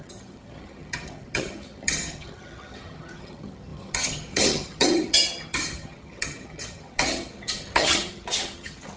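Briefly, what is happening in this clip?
Metal fork scraping and clinking on a stainless steel plate while noodles are gathered up, in a string of short sharp clicks and scrapes.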